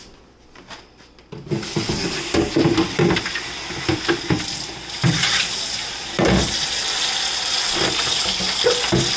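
Tap water running into a kitchen sink while a refrigerator crisper tray is washed out. The water starts about one and a half seconds in, with knocks and clatter of the tray handled in the sink and one louder knock near the middle.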